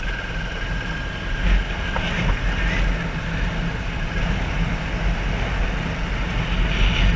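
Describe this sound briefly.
Motorbike engine running on the move, with wind buffeting the microphone and a faint whine that drifts slowly up and down in pitch.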